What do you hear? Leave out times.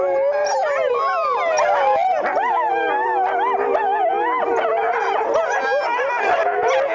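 A pack of wolves howling in chorus. A few long, steady howls come first.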